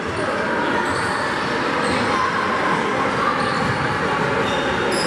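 Gymnasium crowd noise at a basketball game: many spectators talking and calling out at once, with short high squeaks of sneakers on the hardwood court.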